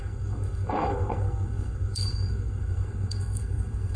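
Two light glass clinks about a second apart, the glass dropper tip touching the glass test tube, each with a brief high ring, over a steady low hum.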